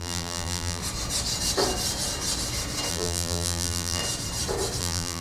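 Maroon Scotch-Brite pad scrubbing a rusty steel square tube wet with phosphoric acid metal prep: faint, quick back-and-forth scratching, several strokes a second, starting a moment in.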